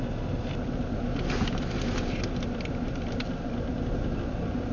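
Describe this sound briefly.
Blizzard wind blowing steadily, a low rush of wind over the microphone, with a few faint clicks.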